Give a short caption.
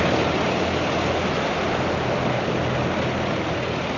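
A column of armoured military vehicles, eight-wheeled armoured personnel carriers among them, driving past in formation: a steady, dense drone of many engines with a low hum underneath.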